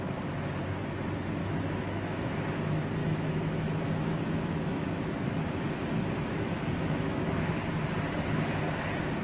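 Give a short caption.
Car driving, heard from inside the cabin: steady tyre and road noise with the engine running under it.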